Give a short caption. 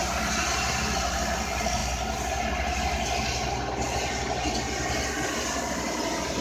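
Diesel farm tractors running at work, one pulling a hay rake and one pulling a round baler.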